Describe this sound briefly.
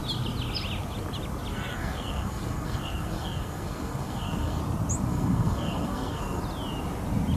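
Small birds chirping in short falling notes.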